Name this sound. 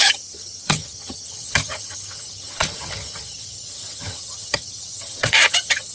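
fruit stems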